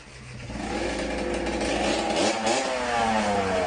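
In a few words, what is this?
dirt bike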